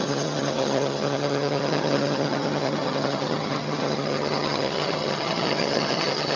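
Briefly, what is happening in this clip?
Truck engine and truck-mounted hydraulic crane running steadily while the crane hoists a load: an even engine drone under a broad hiss.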